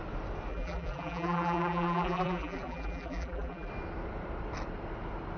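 Steady outdoor background noise, with a hum swelling for about a second and a half some a second in, and a few faint clicks.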